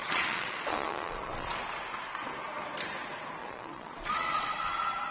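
Sharp knocks echoing around an ice hockey rink during a youth game, one about half a second in and another near the end, the second followed by a steady high ringing tone for about a second.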